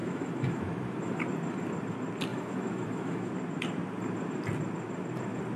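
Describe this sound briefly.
Fingers mixing and picking up rice and chicken curry on a steel plate, giving scattered short clicks and taps against the metal.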